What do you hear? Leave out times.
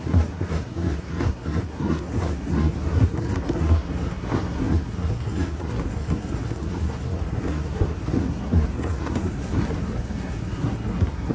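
Jaw crusher crushing rock: a continuous rapid clatter of stones cracking and knocking in the jaws over a low rumble.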